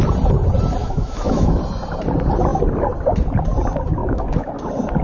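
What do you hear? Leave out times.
Muffled underwater noise in a camera's waterproof housing as a spearfisher swims: a loud, steady low rumble of moving water with gurgling and scattered clicks.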